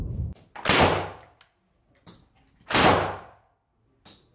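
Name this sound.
submachine gun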